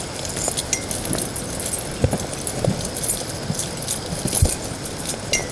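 Light, irregular jingling, rattling and clicking of a bicycle being pushed along on foot, with scattered footsteps.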